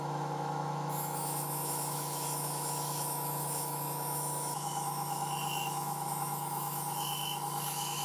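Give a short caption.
Einhell bench grinder running with its freshly balanced abrasive discs, a steady motor hum.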